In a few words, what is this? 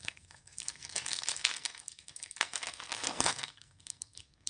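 wrapper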